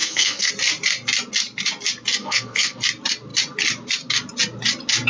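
Hand-held spice grinder being twisted over the bowl: a steady run of short, gritty grinding rasps, about four a second, as seasoning is ground onto the salad.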